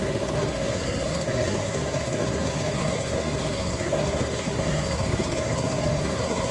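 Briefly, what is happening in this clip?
Mannan King chain stitch embroidery machine running as it stitches.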